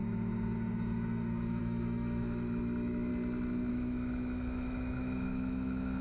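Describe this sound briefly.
Suzuki GSX-R150's single-cylinder engine running at steady cruising revs while riding. Its pitch slowly rises and falls, with a few brief dips.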